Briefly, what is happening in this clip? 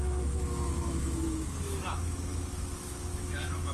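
Inside a moving city bus: the drivetrain hums steadily, rising and falling in pitch as the bus speeds up and slows, over a low road rumble, with scattered rattles and clicks from the cabin.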